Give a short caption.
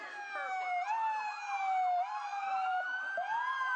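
Emergency-vehicle sirens wailing, several overlapping, their pitch sweeping slowly up and down.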